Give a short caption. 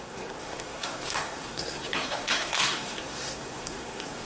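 Irregular small clicks and taps of a screwdriver working on a laptop's hard drive cover, with the loose screws and the cover set down on a tiled table.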